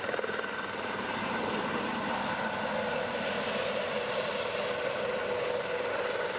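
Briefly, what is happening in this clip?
Medical helicopter lifting off and climbing away: its turbine engine and rotor run loudly and steadily, with a steady turbine whine over the rotor noise.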